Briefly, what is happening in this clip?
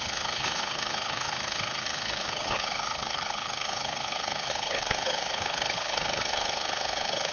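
Mamod TE1A toy steam traction engine running steadily under steam, a continuous hiss and fast mechanical chatter, with an odd sharp tick.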